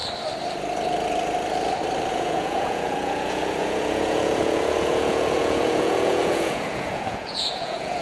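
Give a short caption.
Go-kart engine heard from on board, its pitch rising as it revs out along the straights and falling away each time the driver lifts for a corner, several times over.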